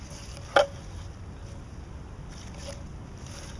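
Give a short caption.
Metal detector coil swept low over leaf litter and soil, giving soft repeated rustling swishes and faint short detector blips.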